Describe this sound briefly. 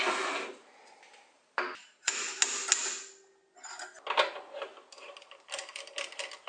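Hand-held turning gouge cutting a spinning wooden blank on a wood lathe, a loud even hiss of shavings peeling off in long passes with short breaks.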